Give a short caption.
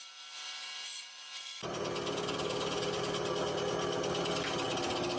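Benchtop bandsaw cutting through pine, sawing off the holding tabs around a carved tray, its level rising and falling as the wood is fed.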